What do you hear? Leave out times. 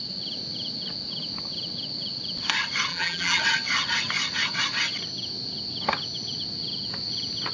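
Forest insect chorus.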